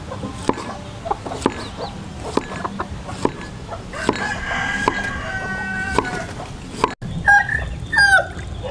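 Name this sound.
knife chopping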